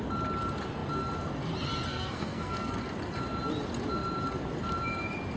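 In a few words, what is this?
reversing beeper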